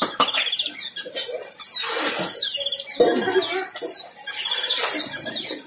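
Mugimaki flycatcher singing in a steady run of short, high chirps and quick downward-sliding notes, with a few sharp clicks between them.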